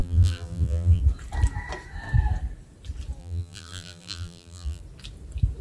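Close-up eating sounds: chewing and fingers working rice on steel plates, with many soft low thuds and small clicks. A chicken calls briefly in the background about one and a half seconds in.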